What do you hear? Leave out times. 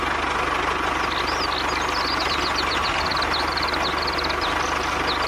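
Tractor engine running steadily with a knocking chug.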